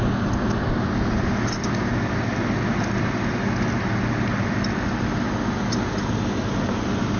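4-ton air conditioner outdoor condensing unit running, a steady mechanical hum with a low electrical drone, and a few light metallic clicks.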